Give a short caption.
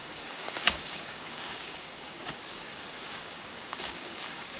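Insects chirring steadily at a high pitch.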